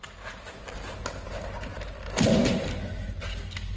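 Handling noise as a plastic toy remote-control excavator and its remote are unpacked from a polystyrene foam box: light taps and clicks, with one louder bump about two and a half seconds in.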